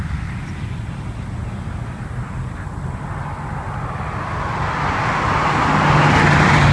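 A road vehicle passing close by, its tyre and engine noise growing louder over a few seconds, peaking near the end and then falling away quickly, over a steady low rumble of traffic and wind.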